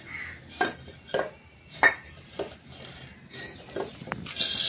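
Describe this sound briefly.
Fired clay bricks and a wooden board being handled and stacked on brick paving: scattered sharp clinks and knocks as brick meets brick, a few louder than the rest, with a brief scrape now and then.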